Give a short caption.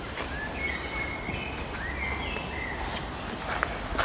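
Songbirds singing outdoors.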